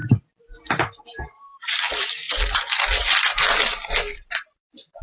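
Foil wrapper of a hockey card pack being torn open and crinkled, a dense crackling that starts about two seconds in and lasts a couple of seconds, after a few light taps of cards being handled.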